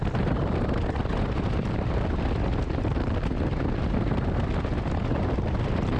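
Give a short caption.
Steady wind noise on the microphone mixed with the drone of a 2019 Can-Am Ryker Rally three-wheeler cruising at highway speed, about 75 mph.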